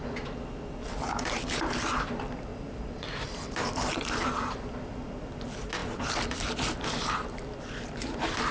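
Outdoor Edge butcher knife slicing through a raw elk heart: soft sawing and scraping strokes through the meat, with the blade ticking against the wooden cutting board a few times.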